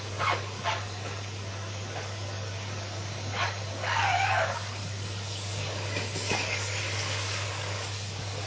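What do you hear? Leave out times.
Numatic Henry cylinder vacuum cleaner running, its bare metal wand sucking along carpeted stair edges.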